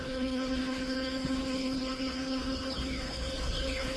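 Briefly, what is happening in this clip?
A honeybee buzzing in flight.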